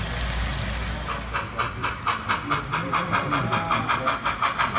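HO-scale New York Central steam locomotive model's sound unit chuffing steadily, about three chuffs a second with a hiss. The chuffing starts a little over a second in, after a low, steady running rumble.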